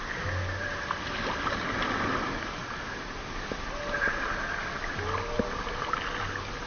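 Water rushing and splashing around a six-person outrigger canoe as it runs on a wave.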